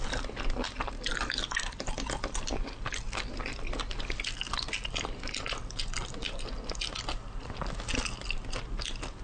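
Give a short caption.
Close-miked chewing of sea snail meat picked from the shell: wet mouth sounds full of small sharp clicks and crunches, going on without a break.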